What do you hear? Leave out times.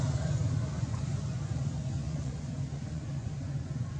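A motor vehicle's engine running, a steady low drone that slowly fades.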